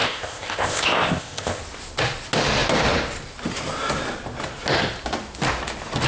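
Plastic door trim panel of a BMW E92 M3 being lifted and worked off the door: a run of sharp clicks and knocks as it shifts against the door and its compression-fit clips, with plastic scraping and rubbing in between.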